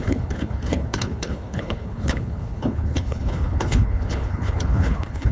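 Hand rivet-nut installer's threaded mandrel being wound back out of a freshly crimped rivet nut: irregular light metallic clicks and ticks, a few a second.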